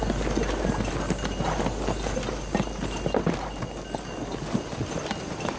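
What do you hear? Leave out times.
Hooves of several horses clip-clopping at a walk on a dirt track.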